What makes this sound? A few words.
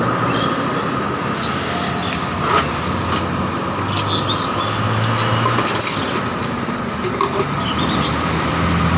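traffic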